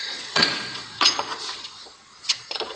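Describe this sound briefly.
Irregular sharp metallic clicks and taps from a small metal bracket and its bolt being handled and fitted into place in a car's engine bay.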